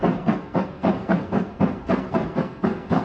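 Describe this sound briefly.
Train running with a regular, rhythmic beat over a steady hum.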